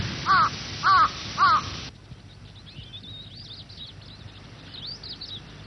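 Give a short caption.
Crows cawing.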